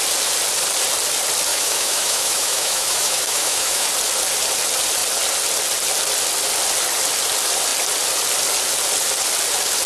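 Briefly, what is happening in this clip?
Waterfall pouring into a narrow rock cleft.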